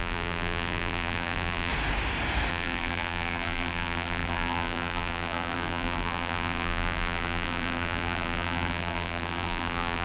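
Steady city traffic on rain-wet streets: an even wash of tyre and engine noise over a low rumble.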